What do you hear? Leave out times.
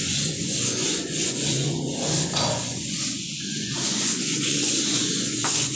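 Whiteboard eraser rubbing back and forth across a whiteboard, a continuous scrubbing as marker writing is wiped off.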